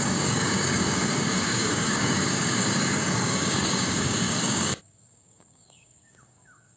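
Light turbine helicopter running on the ground with rotors turning: a loud, steady rotor and engine noise with a constant whine, cut off suddenly about five seconds in. After it come faint bird chirps over a thin, steady insect buzz.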